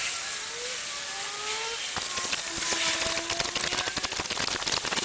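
Pond water fizzing and crackling as fine bubbles rise and pop in the foam layer on the surface after the Sera Pond Algokill algae treatment is added. The crackle grows denser from about halfway through, with one sharper pop near the end.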